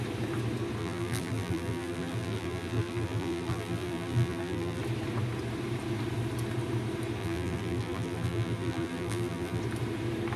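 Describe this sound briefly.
Chicken pieces deep-frying in a wok of hot oil: a steady sizzle and bubbling over a constant low hum.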